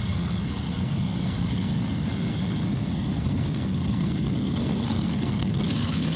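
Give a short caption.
Jet engines of a Boeing 737-800 (CFM56-7B) running as the airliner rolls along the ground, with a faint steady whine early on.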